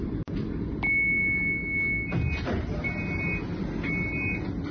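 Tram door warning beeps: one long beep about a second in, then three shorter beeps at the same pitch, with two sharp knocks between them, over the steady low hum of the standing CAF Urbos tram.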